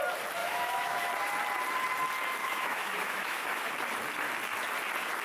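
Studio audience and on-stage guests applauding, a steady even clapping throughout.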